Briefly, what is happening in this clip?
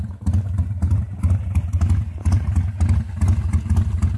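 Harley-Davidson Sportster 1200 Seventy-Two's V-twin with a Screamin' Eagle engine kit, running loud through its exhaust.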